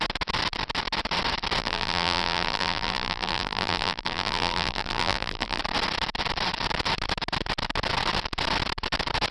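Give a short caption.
Heavy wind buffeting on the microphone of a camera mounted on a moving motorcycle, with the bike's engine holding a steady high note underneath.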